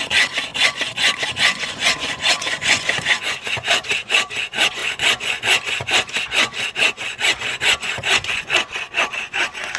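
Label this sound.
saw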